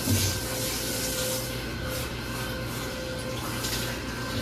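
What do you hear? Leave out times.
Water spraying steadily from a handheld shower head onto a dog's wet coat.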